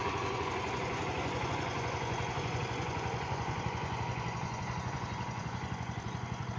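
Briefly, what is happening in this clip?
12-horsepower Chang Tuo power tiller's single-cylinder diesel engine running steadily under load while it tills the soil, growing louder as the machine passes close and fading as it moves away.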